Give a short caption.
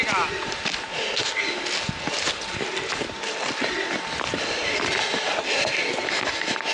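Trail-running footsteps on a rocky, grassy mountain slope: an irregular run of short scuffs and knocks of shoes on stones and turf.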